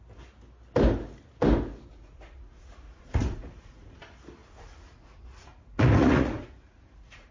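Plastic worm-breeding trays knocking against the wooden worm bin as they are emptied and handled. Two sharp thunks come less than a second apart, a weaker one follows, and a longer clatter comes near the end.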